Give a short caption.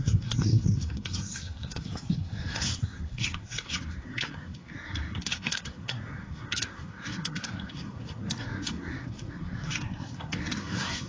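Scattered light clicks and metallic ticks of a timing-chain guide rail and its bolts being fitted and threaded in by hand on an engine block.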